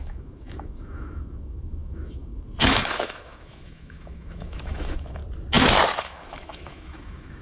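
Two shotgun shots about three seconds apart, each a sharp report with a short echo trailing off.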